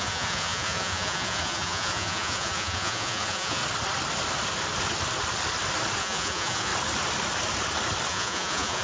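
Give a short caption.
Water from a newly built garden waterfall splashing steadily over a stone spillway into the basin below, during its first test run for leaks.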